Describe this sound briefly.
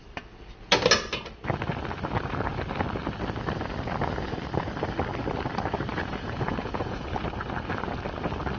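Food cooking in a hot pan or pot.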